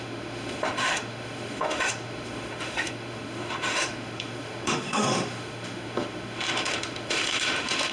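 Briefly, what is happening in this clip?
Chef's knife chopping roasted turkey on a wooden cutting board.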